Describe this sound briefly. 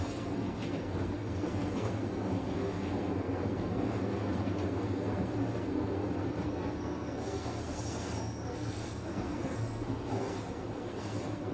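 JR West Series 103 commuter train running, heard from inside the passenger car: a steady rumble of wheels and motors on the rails.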